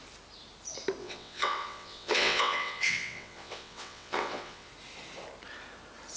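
A handful of sharp metallic clinks and knocks, several ringing briefly, mostly bunched in the middle: a Mitsubishi 4B10 engine's steel connecting-rod cap and bearing shell being taken off the crankshaft and handled on the block.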